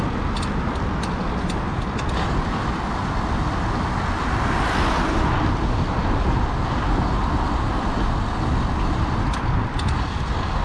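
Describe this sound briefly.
Road traffic heard from a moving bicycle: a steady low rumble.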